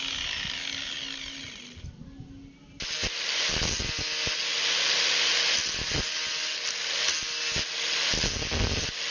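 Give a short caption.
Handheld angle grinder cutting into a coconut's fibrous husk and shell: a loud gritty hiss over a steady motor whine.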